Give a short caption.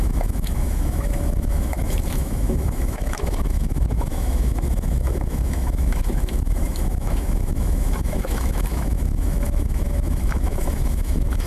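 Off-road vehicle driving over a rough forest track, heard through a hood-mounted camera: a steady low engine and drivetrain rumble with wind buffeting the microphone and scattered short knocks.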